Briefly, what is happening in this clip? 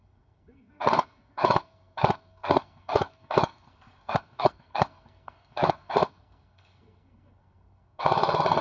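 Airsoft rifle firing close by.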